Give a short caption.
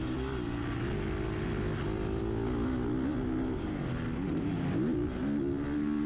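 GasGas MC 350F four-stroke single-cylinder dirt bike engine being ridden hard on a motocross track, revving up and dropping back over and over through the corners and straights.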